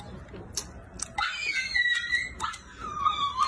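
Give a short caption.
Eating sounds.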